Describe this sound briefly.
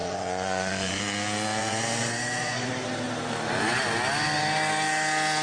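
Vintage racing karts' small two-stroke engines buzzing at high revs, several at once. Their pitch keeps rising and falling as the karts accelerate and lift off through the corners.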